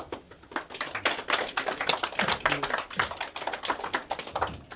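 A small audience clapping, many separate irregular claps starting suddenly just after the speaker's thank-you.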